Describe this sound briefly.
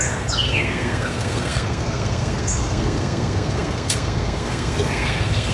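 A bird repeating short calls that slide downward in pitch, over steady outdoor background noise.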